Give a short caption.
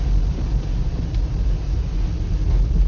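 Cabin noise of a moving car on a rain-wet road: a steady low rumble of engine and tyres.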